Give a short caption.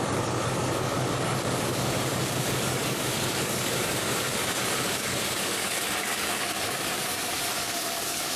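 Alsthom diesel-electric locomotive running slowly past at close range.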